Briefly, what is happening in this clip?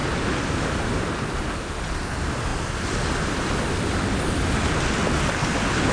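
Sea waves washing on the shore.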